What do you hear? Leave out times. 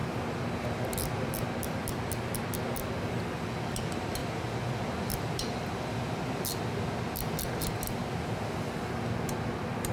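Short runs of rapid metallic clicking as the bolts of a Taco FI pump's seal cover are worked loose by hand.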